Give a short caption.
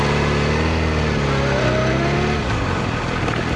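Sport bike engine running under way.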